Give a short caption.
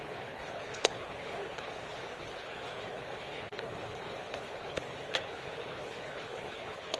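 Steady murmur of a ballpark crowd.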